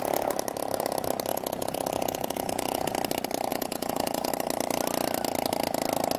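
A moped's small two-stroke engine running steadily, easing down to an idle as the moped pulls up and stops.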